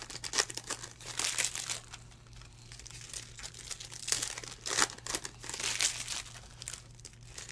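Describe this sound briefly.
Foil wrappers of 2019 Donruss Optic football hobby packs crinkling and tearing as packs are ripped open by hand, in irregular bursts, over a steady low hum.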